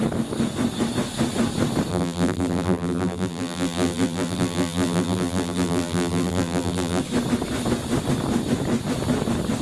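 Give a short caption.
Steam tank locomotive running at the head of a passenger train, heard from just behind it: steady steam exhaust and hiss with wheels clattering over the rail joints. Wind buffets the microphone in low gusts at times.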